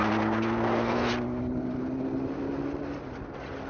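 Motorcycle engine running under way, its note rising slowly in pitch, then fading out about three seconds in. Wind rushes over the microphone for the first second or so.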